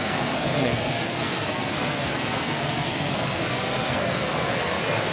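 Fast-flowing stream rushing steadily over rocks, with a brief faint voice about half a second in.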